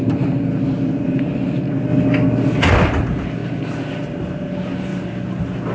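Steady hum of a room air-conditioning unit blowing cold air, with one sudden loud thump about halfway through.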